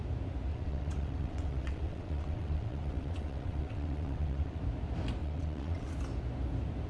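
Steady low rumble of room background noise, with a few faint clicks of metal tongs against a ceramic bowl and a brief sound of eating near the end.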